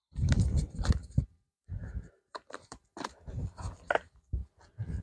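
Footsteps through moss, pine needles and dry twigs on a forest floor, in irregular crunchy steps with sharp snaps of twigs breaking underfoot.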